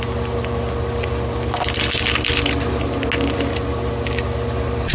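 Light clicks and crinkles from hands pressing and handling double-sided carpet tape on a pine board, bunched about two seconds in with a few single clicks after, over a steady low hum.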